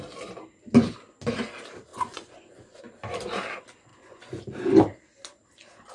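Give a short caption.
Spoons clinking against plates on a table, a scatter of light clicks.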